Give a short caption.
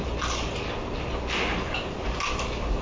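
A person eating a chicken wing close to the microphone: bites, tearing and chewing heard as scattered short wet clicks.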